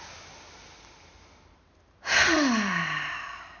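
A woman takes a deep breath in through the nose, then lets it out through the mouth in an audible sigh about two seconds in, its pitch falling as it fades away over about a second and a half.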